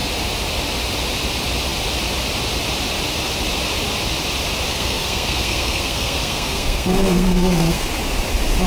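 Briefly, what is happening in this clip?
A whistle-like call in the forest quiet: two short pitched blips.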